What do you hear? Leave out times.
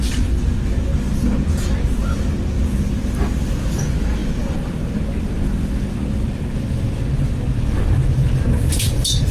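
Inside the passenger cabin of a Stadler FLIRT electric multiple unit under way.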